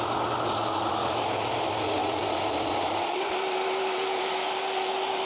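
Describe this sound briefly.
Magnetic drill motor running loud and steady while its annular cutter bores at an angle through thick-walled steel round tube.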